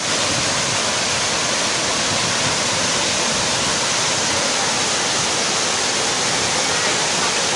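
Waterfall pouring over a rock face into a pool, a steady rushing of falling water.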